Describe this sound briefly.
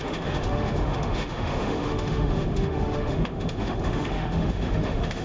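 2004 Subaru Impreza WRX STI rally car at speed on gravel, heard from inside the cabin: its turbocharged flat-four engine rises and falls in pitch as the driver works the throttle and gears, over a steady rumble of gravel and road noise through the body.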